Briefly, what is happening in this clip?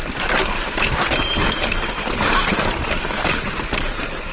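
Electric mountain bike descending a rough dirt trail: tyres crunching over rocks and ruts, the bike rattling and knocking constantly over the bumps.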